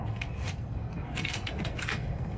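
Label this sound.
air rifle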